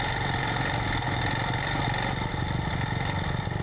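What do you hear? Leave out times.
ATV (quad) engine running at a steady, moderate speed while riding over sandy dirt trails, heard up close through a camera mounted on the machine's rack.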